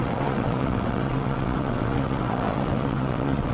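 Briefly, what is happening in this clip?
Steady low drone and rushing noise of a car, heard from inside the cabin with a window rolled down.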